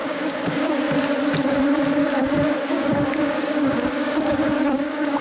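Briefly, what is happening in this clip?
Swarm of honeybees buzzing in and around an opened wooden hive, many bees flying close by. The hum is loud and steady.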